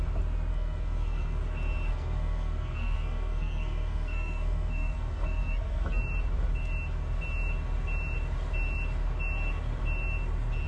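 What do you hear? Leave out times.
Small diesel excavator running while it is driven, its travel alarm beeping in a steady run over the engine.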